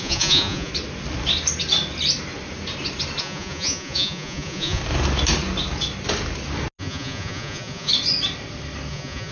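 Caged finches giving short, high chirps at irregular intervals, with a quick cluster of calls near the end. The sound cuts out for an instant about six and a half seconds in.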